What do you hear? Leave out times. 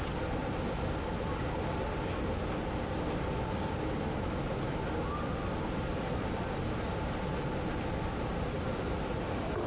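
Steady city street traffic noise heard from a bicycle on a roadside cycleway.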